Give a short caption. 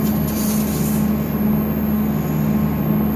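Steady low electrical hum with a faint hiss over it. It does not change, and nothing else stands out.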